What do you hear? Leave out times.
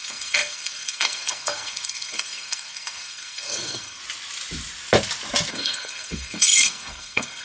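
Chow mein noodles frying faintly in a wok over a wood fire, stirred with chopsticks that click now and then against the pan.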